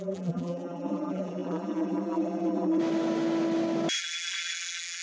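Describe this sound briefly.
Mosquito Magnet Patriot Plus trap's fan motor running with a steady whine during the unit's startup cycle.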